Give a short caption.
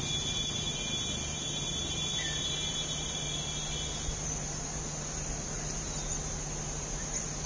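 Outdoor ambience of insects (crickets or cicadas) keeping up a steady high drone, with scattered short bird chirps and a low steady hum underneath.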